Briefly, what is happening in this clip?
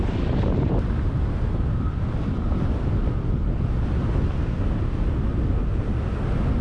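Wind buffeting the camera's microphone with water rushing past a windfoil board, loud and steady.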